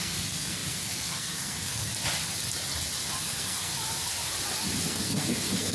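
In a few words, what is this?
wind noise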